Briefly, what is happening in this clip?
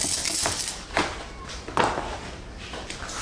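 Metal weights and steel rulers knocking and sliding on a wooden worktable, with a large sheet of stiff paper-like reinforcement material rustling as it is lifted and spread.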